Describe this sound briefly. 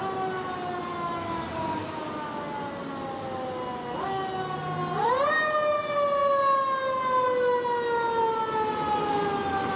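Fire truck siren on a Pierce heavy rescue truck.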